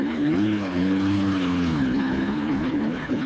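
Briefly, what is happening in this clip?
Enduro motorcycle engine revving up and down as it is ridden, its pitch rising and falling again and again with the throttle.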